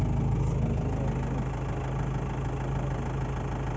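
Engine of a forest safari vehicle running steadily with a deep, even hum.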